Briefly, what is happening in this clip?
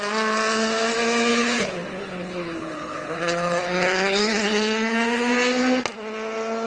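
Rally car engine revving hard out of sight.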